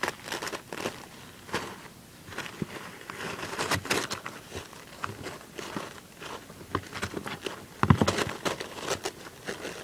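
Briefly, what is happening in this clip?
Crumpled soft paper rustling and crinkling in irregular bursts as it is waved and dragged over carpet and batted at by a Siamese kitten.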